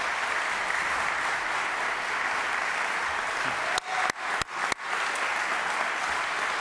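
A roomful of people applauding steadily. A little past halfway, four sharp, close claps stand out, about three a second, from someone clapping at the podium microphone.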